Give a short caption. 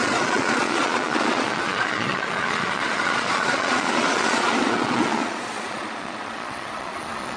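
Keihan 8000 series express train running through the station at speed.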